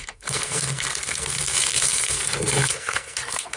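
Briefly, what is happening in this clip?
Wrapping paper being handled, folded and creased by hand, an irregular rustling and crinkling broken by sharp little taps and clicks and a few short pauses.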